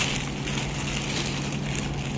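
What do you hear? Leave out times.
Clear plastic wrapping crinkling and crackling as it is torn and pulled off a fabric-covered foam door draft stopper, with several sharper crackles.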